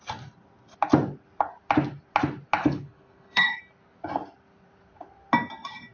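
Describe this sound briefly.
Chef's knife chopping vegetables (chili, tomato, onion) on a wooden cutting board.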